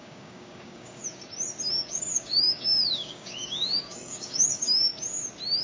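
A sanhaço tanager (Thraupis) singing: starting about a second in, a fast run of high, squeaky notes that arch up and down, over a steady low hiss.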